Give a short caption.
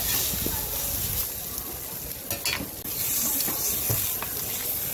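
Egg-and-shredded-cabbage patty frying with a steady sizzle on a hot flat griddle, with several sharp clicks and scrapes of a metal spatula on the plate.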